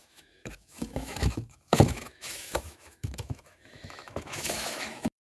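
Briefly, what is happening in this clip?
Cardboard box being opened by hand and a paperback book pulled out: irregular rustling and scraping of the cardboard flaps with several sharp knocks.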